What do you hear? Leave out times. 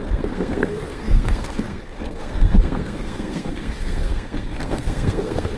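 Orbea Rallon mountain bike ridden along a dirt trail: steady tyre noise with frequent knocks and rattles from the bike over rough ground.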